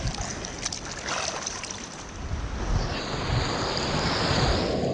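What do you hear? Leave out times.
Sea surf washing on the shore, with wind buffeting the microphone.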